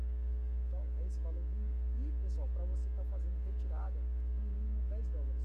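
Loud, steady low electrical mains hum on the recording, with faint, indistinct wavering voices underneath.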